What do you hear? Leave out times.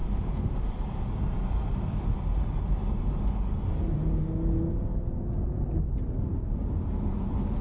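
Audi TT RS's 2.5-litre turbocharged five-cylinder engine driving on the road, its revs rising and settling again as it pulls.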